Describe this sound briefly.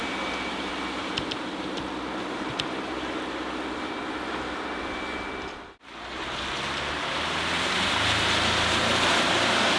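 MerCruiser 1.7 L diesel sterndrive of a Quicksilver 630 SD pilothouse boat running steadily under way, with water rushing off the hull and wind buffeting the microphone.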